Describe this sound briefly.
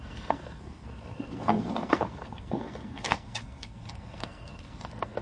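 Stiff-bristled tyre brushes scrubbing a wet, foamy car tyre sidewall: rapid back-and-forth strokes of bristles on rubber.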